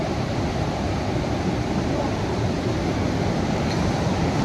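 Mountain stream rushing over boulders: a steady rush of white water.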